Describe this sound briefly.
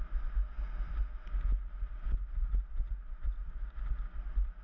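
Heavy wind buffeting on the bike-mounted camera's microphone as a mountain bike rides fast down a dirt singletrack. Frequent rattles and knocks come from the bike as it runs over the rough, rocky trail.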